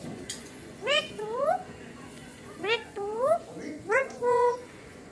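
A caged Alexandrine parakeet gives three pairs of rising two-note calls, each a short upward note followed by a longer one. The final note is held level.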